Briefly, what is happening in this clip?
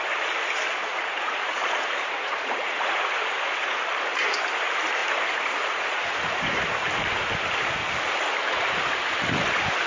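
River water running steadily.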